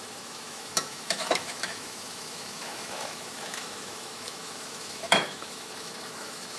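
Tomato sauce with onion and smoked pork belly sizzling steadily in an enamelled pan on a gas burner as white beans are tipped in and stirred with a wooden spatula. A few light clicks and knocks of the spoon and spatula against the pan, the sharpest about five seconds in.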